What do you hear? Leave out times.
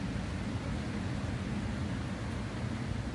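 Steady rumbling noise of wind on the microphone and surf.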